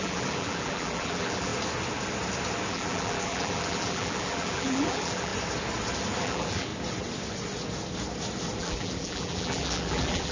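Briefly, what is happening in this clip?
Handheld shower sprayer running steadily in a bathtub, the spray hitting a wet puppy's coat and splashing into the tub.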